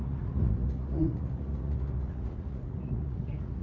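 Hiss-Craft modernized traction elevator car travelling between floors: a steady low hum and rumble of the ride heard inside the car, with a short tone about a second in.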